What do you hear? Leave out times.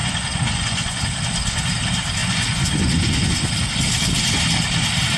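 An engine running steadily.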